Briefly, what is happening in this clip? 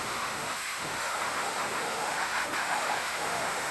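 High-pressure washer jet hissing as it blasts the tractor's rear hitch and tyres, uneven with a few sharp splatters.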